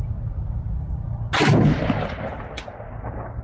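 A single AR-15 rifle shot about one and a half seconds in, with a ringing tail of about a second, and a faint short high ping about a second after the shot.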